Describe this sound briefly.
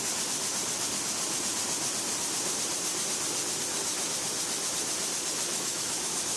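Shuttleless weaving loom running steadily at speed, 471 rpm on its control display: a continuous loud machine noise with a strong high hiss.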